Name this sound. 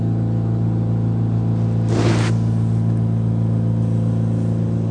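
oxygen concentrator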